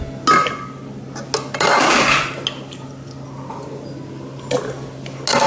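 Boiled jalapeño and serrano chiles being lifted out of their cooking water and dropped into a blender jar: about four separate knocks and clatters, with water dripping back into the pot.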